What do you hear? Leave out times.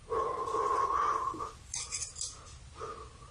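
Small steel parts being handled and set onto a surface grinder's table casting.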